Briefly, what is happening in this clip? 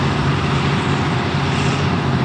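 Caterpillar 637 twin-engine scraper's diesel engines working hard in the cut.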